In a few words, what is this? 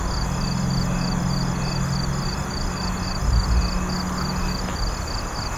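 insects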